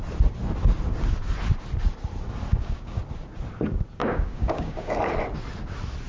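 Foam applicator pad rubbed back and forth along the base of a homemade circular-saw track guide: repeated swishing strokes, a few louder ones past the middle.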